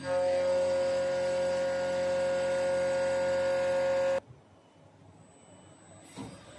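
CNC lathe turning a steel shaft, the cut giving a loud, steady, high-pitched whine that stops suddenly about four seconds in. A quieter machine hum follows, with a short click near the end.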